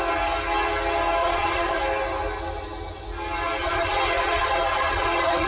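Diesel locomotive's air horn sounding one long, steady multi-note chord, thinning briefly about halfway through, over a low rumble.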